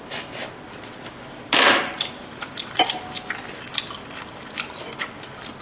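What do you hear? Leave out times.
Metal spoon clinking and scraping against a ceramic plate of fried rice.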